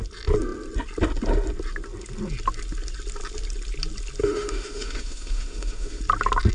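Seawater heard from just under the surface: a steady, muffled low rushing and sloshing of water, with a few louder sloshes near the start.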